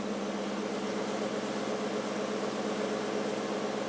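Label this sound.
car exhaust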